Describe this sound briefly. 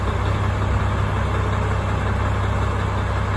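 KiHa 40 diesel railcar's diesel engine idling steadily at the platform.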